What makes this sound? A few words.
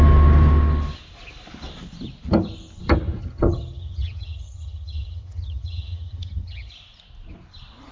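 skid-steer loader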